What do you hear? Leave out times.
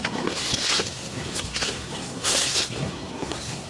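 Footsteps through tall wet grass and dry brush: an irregular swishing and rustling of stalks underfoot.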